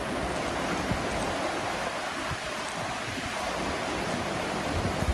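Small woodland stream running steadily, water rippling and rushing over rocks and logs.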